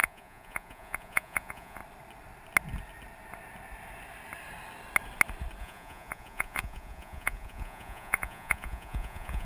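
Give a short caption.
Mountain bike riding along a paved road: steady wind and tyre noise with low gusty rumbles, and many irregular sharp clicks and rattles throughout.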